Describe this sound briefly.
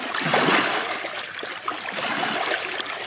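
Sea surf washing onto a sandy beach: a steady rushing noise that swells and eases.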